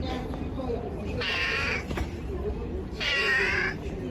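A street cat meowing twice, two loud high meows about a second and a half apart, the second slightly longer.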